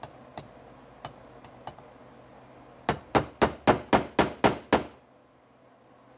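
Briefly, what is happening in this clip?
Small ball-peen hammer tapping on a socket used as a driver, seating a small part into a Marvel Schebler carburetor body.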